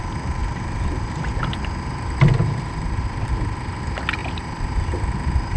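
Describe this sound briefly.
Water moving against the hull of a small fishing boat.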